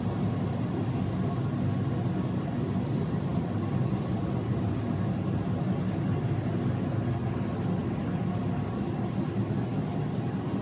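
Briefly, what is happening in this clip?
Carpet-washing machinery running steadily, a loud, even low hum with a whirring noise over it.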